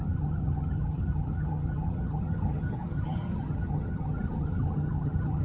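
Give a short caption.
Steady engine and road rumble from a moving car.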